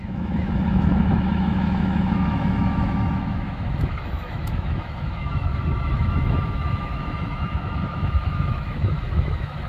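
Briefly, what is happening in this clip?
Fire truck engine running at raised speed to power the aerial ladder's hydraulics while the ladder is raised, with a steady whine over the engine note.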